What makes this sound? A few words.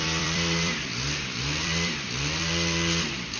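chainsaw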